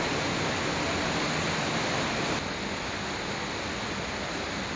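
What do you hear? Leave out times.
Kozjak waterfall and its cascades: a steady rush of falling water, loud, whose level steps up or down suddenly a few times.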